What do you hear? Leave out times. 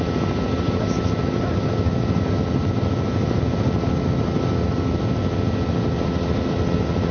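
Helicopter in flight heard from inside its cabin: a steady, dense drone of engine and rotor, with several constant tones running through it.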